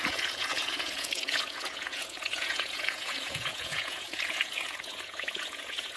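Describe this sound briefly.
Tap water pouring from a terracotta jug spout and splashing over eggplants being rinsed by hand in a clay basin.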